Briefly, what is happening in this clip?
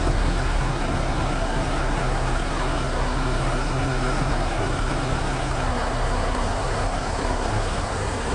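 Chevrolet Colorado ZR2's 2.8-litre Duramax four-cylinder turbodiesel idling steadily, heard close to the open engine bay.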